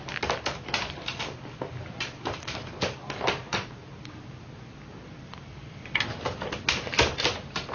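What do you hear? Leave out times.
Toy poodle eating dry kibble from a plastic slow-feeder bowl: faint crisp crunches and clicks of kibble against the bowl, coming in clusters with short pauses.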